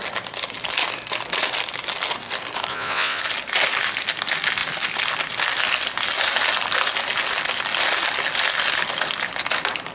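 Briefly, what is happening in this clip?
Paper mailer envelope being handled and opened by hand, with dense crinkling and rustling; later, steadier crinkling of a clear plastic bag.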